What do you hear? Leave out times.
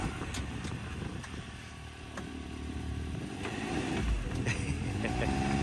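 2022 Can-Am Maverick X3's turbocharged three-cylinder engine running.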